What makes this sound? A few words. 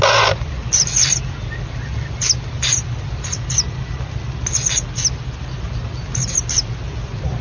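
kingfisher chicks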